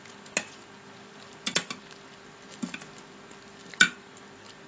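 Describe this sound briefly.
Metal ladle stirring a thick beef stew in a stainless steel Instant Pot inner pot, knocking against the pot with scattered clinks.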